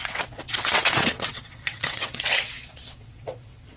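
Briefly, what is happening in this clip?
Pokémon TCG booster pack wrapper crinkling and tearing as it is ripped open and the cards are pulled out.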